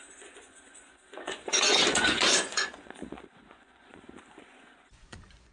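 A loud clattering crash of objects being knocked over, lasting about a second and starting about one and a half seconds in, with faint knocks and rustling around it.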